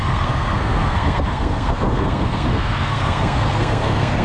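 Western Star 5700XE semi truck's diesel engine idling with a steady low rumble.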